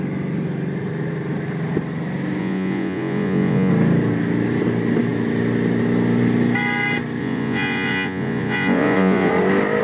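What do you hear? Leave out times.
Pontiac GTO V8 heard from inside the cabin: it cruises steadily.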